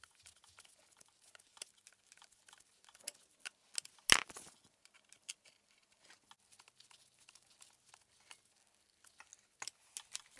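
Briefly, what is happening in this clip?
Scattered clicks, knocks and rustles of hands working a screwdriver in the screws of a plastic lamp base.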